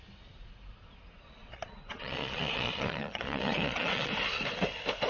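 Traxxas Maxx 4S RC monster truck's brushless electric motor and tyres on loose gravel. The sound is faint at first, then about one and a half seconds in it grows louder and gritty as the truck accelerates hard, spinning its tyres and spraying gravel and dust as it lifts into a wheelie.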